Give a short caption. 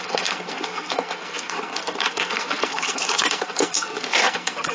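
Fast-forwarded clatter of plastic and foam parts being handled inside a refrigerator's lower compartment: rapid clicks and knocks.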